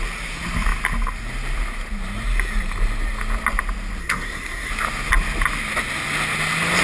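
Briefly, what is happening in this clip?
A Jeep's engine revving up and down again and again as it crawls over rocks at low speed, with sharp knocks and scrapes from the tyres and underside on rock throughout.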